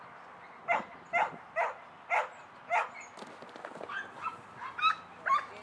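A border collie barking repeatedly while running an agility course: five sharp barks about two a second, then higher, shorter yips in the last few seconds. A couple of sharp clicks come right at the end.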